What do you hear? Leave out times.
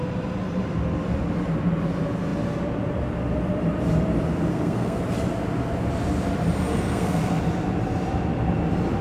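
Shinkansen 500 series train pulling away and gathering speed, its traction motors whining in a tone that climbs steadily as it accelerates, over a dense rolling rumble from the wheels and running gear.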